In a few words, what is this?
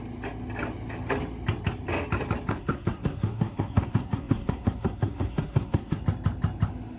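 hydraulic breaker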